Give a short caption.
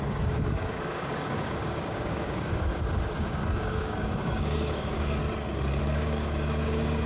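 Kubota M6040 SU tractor's diesel engine running steadily.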